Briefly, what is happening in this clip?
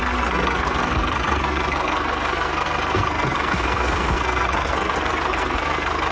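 Tractor engine running steadily at an even pace.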